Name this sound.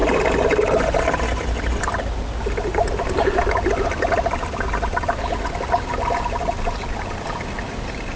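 liquid pouring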